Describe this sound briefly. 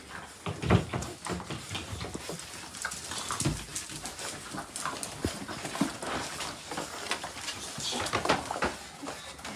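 A litter of puppies making short dog noises, yelps and whines, amid many scattered short knocks and clicks.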